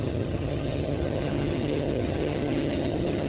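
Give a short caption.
Intermodal freight train rolling past at speed, a steady rumble of wheels on rail with some clacking over the joints.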